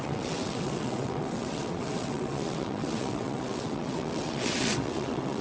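An eraser rubbing handwritten marker notes off a whiteboard in repeated wiping strokes, with the strongest swipe about four and a half seconds in.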